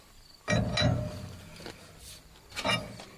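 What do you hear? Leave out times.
Metal knocks and clanks of a large wrench being set onto and turned on a thread-cutting tap in a tractor manifold.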